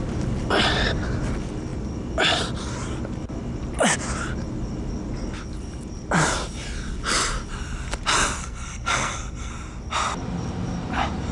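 A person's sharp breaths and gasping exhales, about ten of them at irregular intervals. A few slide down in pitch, and the loudest comes a little past three and a half seconds in.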